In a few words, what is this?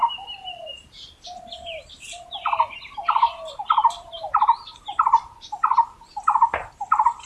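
bird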